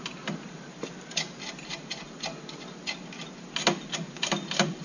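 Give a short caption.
Socket ratchet wrench clicking in bursts as nuts on a U-bolt are snugged down.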